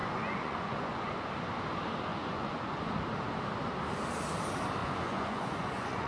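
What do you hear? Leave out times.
Common guillemot colony on a sea cliff.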